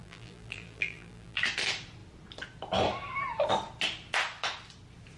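A woman's wordless, delighted reactions to a scent she likes: breathy exhales, then a wavering 'ooh' about two and a half seconds in, followed by a few sharp clicks.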